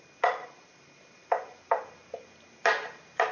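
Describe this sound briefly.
Plastic blender jar knocked and tapped about a dozen times at irregular spacing while thick pancake batter is coaxed out of it onto a griddle.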